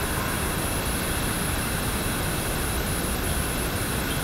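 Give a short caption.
Steady light rain falling, an even hiss, with an insect trilling high and continuously, broken by short regular gaps.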